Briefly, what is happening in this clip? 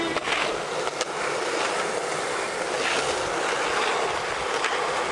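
Skateboard wheels rolling over smooth concrete, a steady rumbling hiss, with a few sharp clicks and knocks from the board scattered through it.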